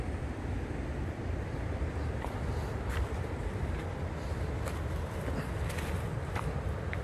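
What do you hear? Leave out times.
Steady rushing of a distant, flood-swollen river.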